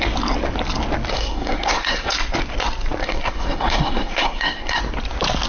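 Close-miked chewing of meat and rice porridge, with many short wet mouth clicks and smacks.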